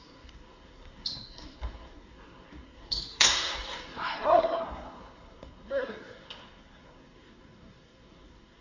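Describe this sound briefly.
Steel longswords clashing in a large hall.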